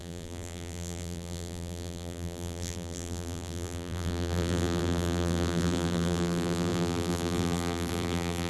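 Hummer H3's 3.5-litre five-cylinder engine running at low revs, then louder under more throttle from about four seconds in, with a steady low engine note.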